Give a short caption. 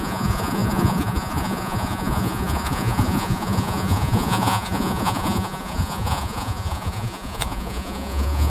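Steady wind and road noise on a handlebar-mounted action camera's microphone during a bicycle ride through city traffic.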